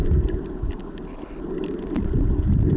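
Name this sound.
underwater water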